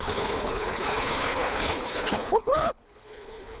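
A 72-volt Sur Ron-converted electric go-kart being driven, heard as a loud steady rushing noise with a faint wavering motor whine that drops away just before three seconds in. Just before the drop comes a short shouted 'oh' that rises and falls.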